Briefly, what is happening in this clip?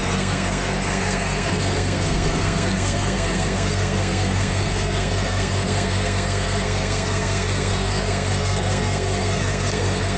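A steady, low, engine-like mechanical hum.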